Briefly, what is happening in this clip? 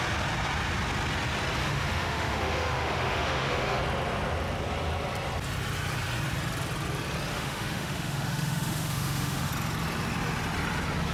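Airbus A320 airliners' jet engines during landing and runway rollout: a loud, steady rush with a low hum beneath.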